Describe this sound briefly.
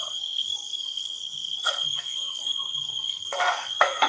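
A steel spoon knocks and clatters against the inside of a black pressure cooker as rice and dal are stirred.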